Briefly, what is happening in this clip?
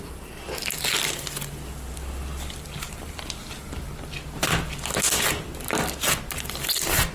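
Hands kneading, squeezing and pulling apart a big mass of mixed slime with foam beads in it, giving faint, irregular sticky pops, crackles and tearing sounds.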